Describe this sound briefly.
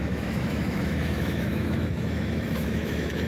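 Road traffic of cars and trucks passing close by on a busy road, a continuous rushing noise.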